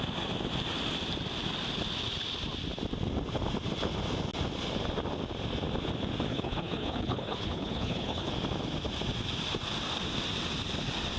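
Strong wind buffeting the microphone over the steady rush of waves breaking on a beach.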